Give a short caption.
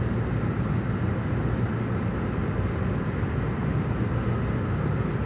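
Steady low rumble of a cargo ship's engine and machinery, with a faint even hiss above it.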